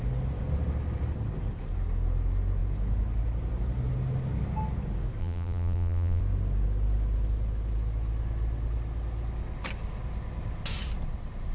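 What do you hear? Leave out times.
Scania truck's diesel engine and road noise heard from inside the cab while driving, a steady low rumble that swells and eases as the truck speeds up and slows.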